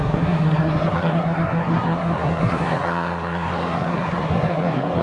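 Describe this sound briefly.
Light aircraft's piston engine and propeller running steadily, the pitch easing down and back up slightly a couple of times.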